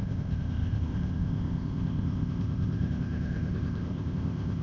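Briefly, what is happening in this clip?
Harley-Davidson Low Rider S's Milwaukee-Eight 114 V-twin idling steadily.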